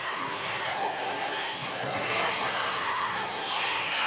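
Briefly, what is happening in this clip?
Busy indoor volleyball hall: many voices of players and spectators talking and calling over one another, with thuds of volleyballs being hit and bouncing on the court.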